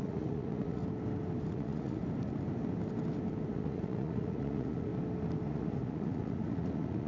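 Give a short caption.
Steady cabin noise inside an Airbus A321 with its CFM56 engines running: an even rushing drone with a constant hum in it.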